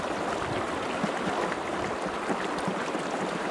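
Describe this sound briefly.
Shallow stream running steadily over rocks, with water splashing as a whole raw chicken is swished and rinsed in the current.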